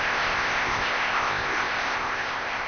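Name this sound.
applause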